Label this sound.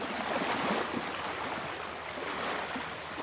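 sea waves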